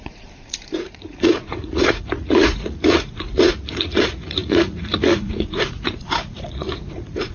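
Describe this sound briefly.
Close-miked eating sounds of chocolate.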